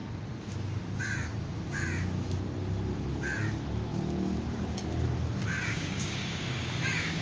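Crows cawing: about five short calls, spaced irregularly, over a low steady hum.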